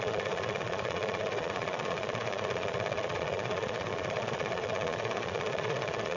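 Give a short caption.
Film projector running steadily: an even motor and film-transport whir with no changes, the sound of an 8mm home movie being played back.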